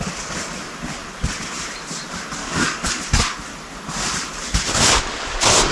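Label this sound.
footsteps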